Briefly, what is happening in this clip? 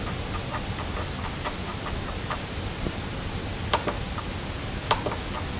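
The scroll wheel of a Radiomaster TX16S transmitter ticking through its detents in quick runs as it is turned to step through values.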